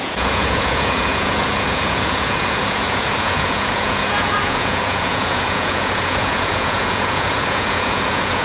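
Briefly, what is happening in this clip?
Diesel coach engines running at idle.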